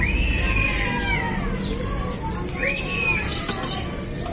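A cat meowing twice: one long drawn-out meow, then a shorter one about three seconds in. In between, a small bird gives a quick run of high chirps.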